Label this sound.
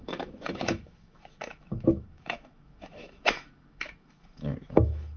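battery adapter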